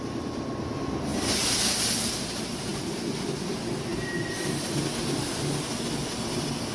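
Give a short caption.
Meitetsu 6000-series electric train with a 6800-series set pulling out of the station.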